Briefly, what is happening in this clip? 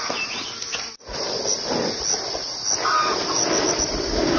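Insects trilling steadily in a high chorus, with scattered faint clicks.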